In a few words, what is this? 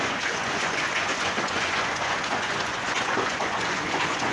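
rain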